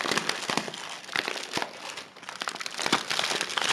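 Plastic courier mailer and the clear plastic bag inside it crinkling and crackling in a dense, irregular run as hands pull a packet of wool yarn out of the mailer.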